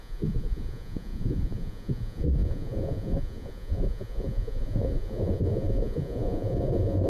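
Muffled underwater rumble with irregular soft low knocks, the handling and water-movement noise of a camera being moved through water. The rumble grows fuller over the last couple of seconds.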